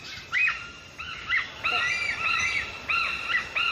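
Several forest birds chirping together: a busy run of short, high, arching notes that overlap and repeat, a few louder ones standing out.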